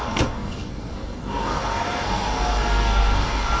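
A ruler and pencil handled on drafting paper on a tabletop, with one light tap about half a second in. From about one and a half seconds in, a low rumble and rustle come in close to the microphone as the drafter leans over the pattern.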